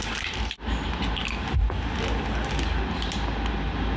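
Plastic candy wrapper crinkling as it is torn open, then, after a sudden break, soft crunching and chewing of a hard fruit-flavoured wafer candy, with one dull thump about two seconds in.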